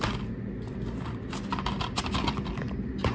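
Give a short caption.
Plastic DVD case being handled: scattered light clicks, taps and scrapes.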